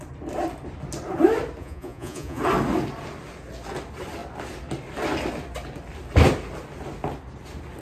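Rustling and shuffling of backpacks being handled and packed, with scattered knocks; a sharp thump about six seconds in is the loudest, with a smaller one about a second in.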